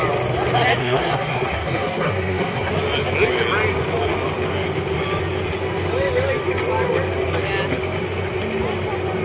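Outboard motor of a small boat running with a steady low hum as the boat passes, with people's voices chattering over it.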